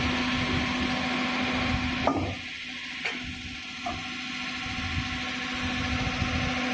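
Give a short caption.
CNC wood lathe running with a steady motor hum and the hiss of its tooling working a spinning wooden spindle.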